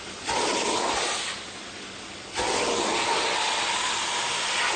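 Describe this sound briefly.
Hot-water extraction upholstery tool on a fabric chair seat.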